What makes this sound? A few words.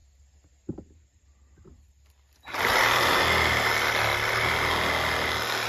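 reciprocating saw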